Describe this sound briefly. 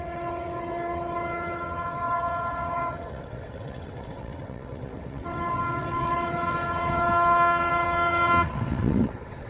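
A WDM-3A diesel locomotive's horn sounding five long blasts, each louder than the last, as the express approaches at speed. Under the horn, the low rumble of the locomotive and train grows steadily louder.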